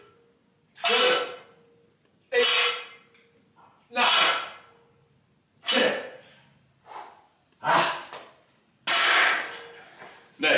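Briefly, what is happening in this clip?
A man breathing out hard with each rep of barbell bent-over rows.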